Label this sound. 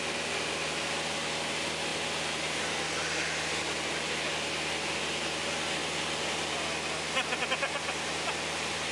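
airplane engine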